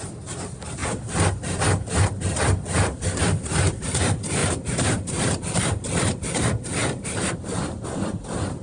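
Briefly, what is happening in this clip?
Spray jets of an Autec Evolution touch-free car wash beating on the car's roof and glass, heard from inside the cabin.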